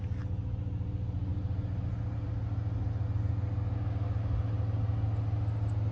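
A car engine idling steadily, an even low hum that grows slightly louder in the second half.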